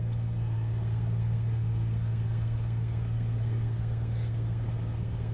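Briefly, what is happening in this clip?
Engine of a tracked rice combine harvester running steadily as the machine drives.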